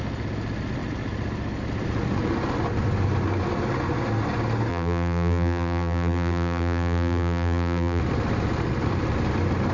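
BAWAD 109 surface-drive mud motor with a Lifan 9 hp single-cylinder four-stroke engine running steadily under way, a little louder from about two seconds in.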